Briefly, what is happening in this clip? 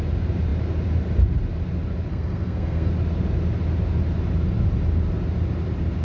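Steady low rumble of a car's engine and tyres heard from inside the cabin while cruising on a highway.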